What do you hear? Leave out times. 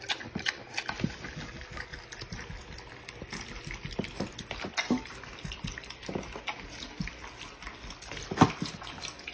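Mini pig eating wet slop from a stainless steel bowl: fast, wet slurping and smacking.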